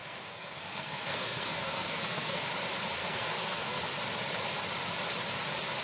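Steady, even background noise with no distinct events.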